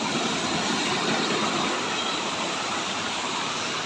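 Muddy, swollen stream rushing over boulders in a small cascade: a steady rush of white water that slowly fades toward the end.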